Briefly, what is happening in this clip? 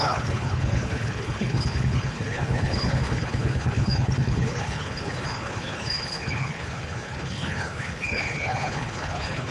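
Many motorcycle and scooter engines running at low speed together as a procession rolls slowly past.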